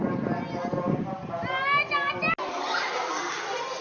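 Chatter of a crowd of schoolchildren, with one high child's voice calling out with rising and falling pitch about two seconds in. The sound cuts off abruptly at a break and gives way to a softer murmur of voices in a larger space.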